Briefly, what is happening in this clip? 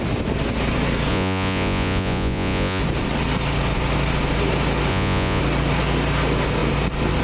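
Pressure washer running: a steady engine drone under the loud hiss of the high-pressure spray hitting the truck.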